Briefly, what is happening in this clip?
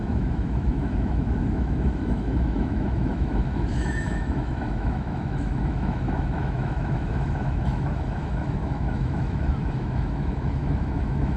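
Norfolk Southern manifest freight train rolling past: a steady rumble of rail cars on the track.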